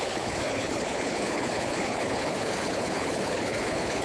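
Swollen river rushing steadily over rocks in a strong, fast current.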